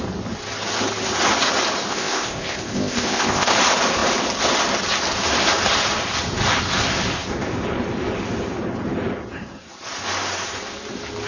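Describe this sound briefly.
Wind buffeting the microphone of a camera carried on a downhill ski run, mixed with the hiss and scrape of skis on snow, swelling and fading in waves.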